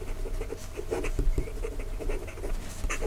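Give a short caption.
Fountain pen with a steel architect-grind nib (Hongdian N6 "Long Knife") writing quickly on lined notebook paper: a continuous run of short, irregular pen strokes. A faint steady low hum lies underneath.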